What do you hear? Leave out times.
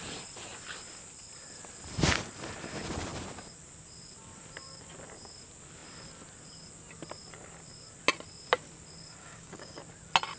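Crickets and other insects chirping steadily.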